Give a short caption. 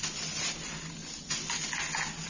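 Dry sand-cement lump being crumbled by hand into a basin of water: gritty crunching, with crumbs and powder pattering and splashing into the water in short, irregular bursts.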